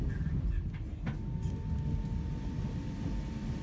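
Electric passenger train heard from inside the carriage, running on the track with a dense low rumble and a thin steady whine as it comes into a station. A single sharp click sounds about a second in.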